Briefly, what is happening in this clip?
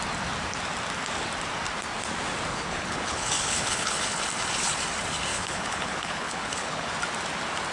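Wood campfire crackling with scattered sharp pops over the steady hiss of turkey sausages sizzling in a frying pan.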